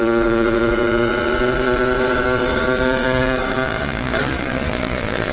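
Kawasaki Ninja RR two-stroke engine running through an ABRT20 aftermarket exhaust while riding, holding a steady note with wind rushing over the microphone. About four seconds in, the note breaks up and wavers.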